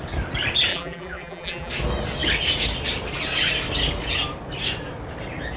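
Many small cage birds, budgerigars among them, chirping and chattering together: short high chirps overlapping one another, busiest from about two seconds in.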